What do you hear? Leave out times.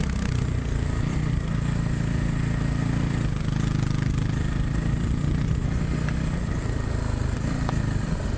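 Dirt bike engine running on a trail ride, its revs rising and falling again and again as the rider works the throttle.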